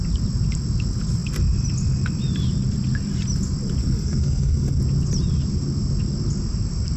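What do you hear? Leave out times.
Lake-shore ambience: a steady high drone of insects with a few short bird chirps and faint clicks, over a low rumble.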